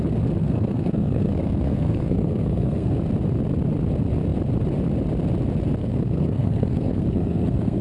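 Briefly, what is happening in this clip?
Porsche 991 Carrera GTS at speed with its flat-six engine running under heavy wind rush on the outside-mounted camera.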